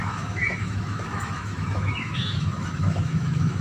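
A cat crunching dry kibble off a tiled floor, with a few short high bird chirps: one right at the start, one under a second in, and a higher one about halfway.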